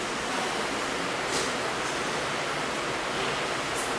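Steady, even hiss of room noise, with no voice and no distinct events.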